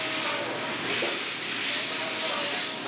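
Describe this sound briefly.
Loud, steady machine-shop noise.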